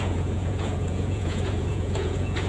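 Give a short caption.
Steady low drone of a fishing boat's engine.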